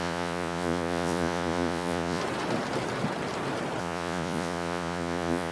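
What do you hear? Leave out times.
Steady rain, with two long, low thunder rumbles.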